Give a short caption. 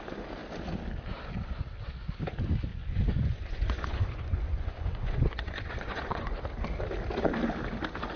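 Mountain bike descending a rough, rocky trail: tyres rolling and crunching over loose stones, with a constant rattle of small knocks from the bike, and wind buffeting the microphone.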